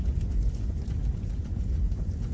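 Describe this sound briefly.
A fire burning in a fireplace: a steady low roar with scattered light crackles.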